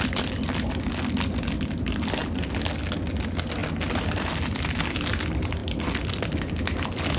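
Plastic snack packet of Bombay mix crinkling and crackling as it is handled and worked at to open, over the steady low rumble of the moving train.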